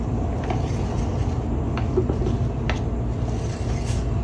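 Steady low room hum with a few faint, scattered clicks and rustles from gloved hands handling a crumpled plastic cup and paper towel.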